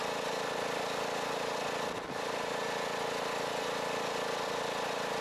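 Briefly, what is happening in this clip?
Tractor engine running steadily at working speed while pulling a rear-mounted fertilizer applicator through a tilled field.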